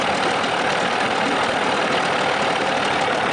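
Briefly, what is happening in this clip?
Evinrude 25 hp outboard motor, cowling off, running steadily. It has been restarted with its thermostat refitted and the water cover back on under a new gasket, and is being run to check for leaks.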